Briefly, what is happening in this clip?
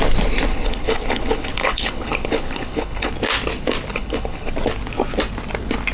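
Close-miked, wet mouth-closed chewing with scattered sharp clicks.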